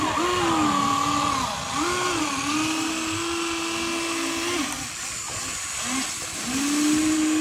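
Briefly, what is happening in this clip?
Huina RC excavator's electric motors whining as the boom, arm and bucket dig and swing, the pitch rising, holding and dropping in short arcs with each stop and start of a movement.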